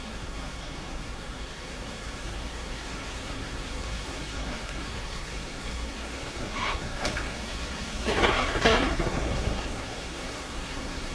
Soundscapes > Nature
An early morning recording from my back garden.